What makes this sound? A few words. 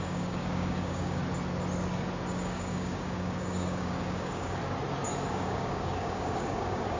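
outdoor ambience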